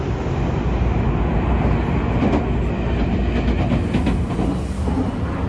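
Commuter train running, heard from inside the car: a steady low rumble with a cluster of wheel clacks over rail joints around the middle.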